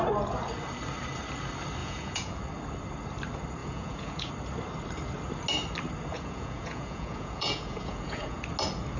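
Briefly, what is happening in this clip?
Metal knife and fork clinking and scraping on a ceramic plate.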